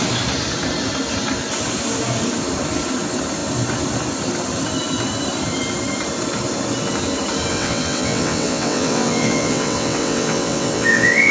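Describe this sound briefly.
Semi-automatic long cotton wick machine running steadily: a motor hum under a hiss.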